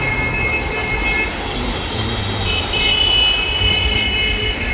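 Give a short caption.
Road traffic.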